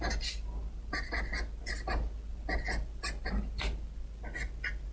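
Black marker writing by hand on a paper worksheet: a quick, faint run of short strokes as a line of words is written out.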